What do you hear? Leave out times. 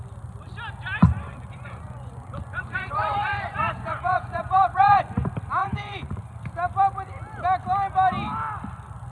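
Players and spectators shouting during a soccer match.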